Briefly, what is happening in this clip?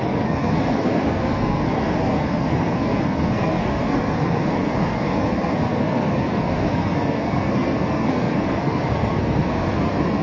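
Whitewater mountain river rushing over rocks in rapids: a loud, steady rush of water with no separate knocks or thuds.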